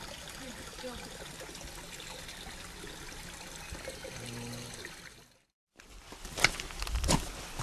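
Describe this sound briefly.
Small rocky creek trickling steadily.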